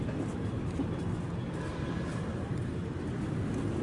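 Steady rumble of nearby motor traffic, with a low engine hum.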